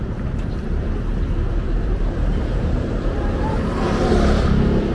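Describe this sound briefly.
Street traffic rumble.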